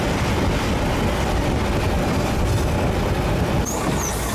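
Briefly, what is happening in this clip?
Croatian motor train heard on board, running through a station yard: a steady rumble of wheels on the track.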